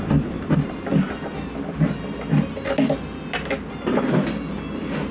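Hand screwdriver driving a screw down through a plastic toilet flange into the floor: a run of irregular clicks and light knocks, about two a second, as the screw is turned.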